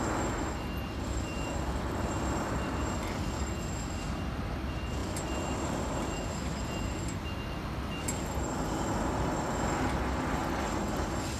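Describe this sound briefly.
Street traffic noise.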